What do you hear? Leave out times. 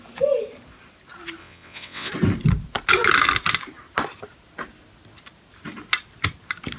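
Scattered light clicks and taps.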